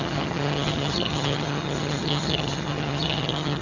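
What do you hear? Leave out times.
Small songbirds chirping.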